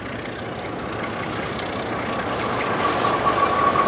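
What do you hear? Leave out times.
Diesel locomotives hauling a grain train approach, their engines growing steadily louder.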